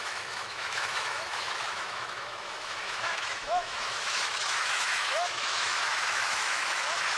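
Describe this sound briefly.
Skis carving on hard, icy snow: a rough scraping hiss that swells and fades with the turns.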